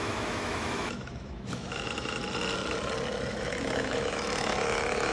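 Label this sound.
massage gun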